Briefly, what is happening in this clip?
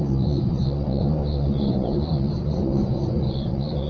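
Crickets chirping in short pulses, repeated in groups, over a steady low rumbling noise.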